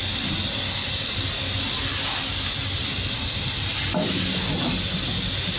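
Steady hum and hiss of factory machinery. About four seconds in comes one short, sharp sound whose pitch drops quickly.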